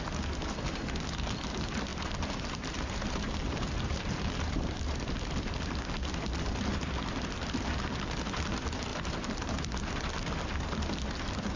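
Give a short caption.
Steady rushing hiss of water sprays and the sea splashing along the hull of a pole-and-line tuna boat, with a low rumble underneath.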